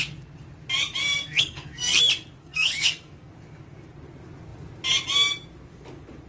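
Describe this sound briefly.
Alexandrine and rose-ringed parakeets giving short, harsh squawks again and again, some calls bending up or down in pitch, in quick runs with brief pauses between.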